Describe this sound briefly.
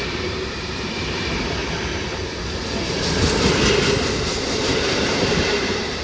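A train passing on the line.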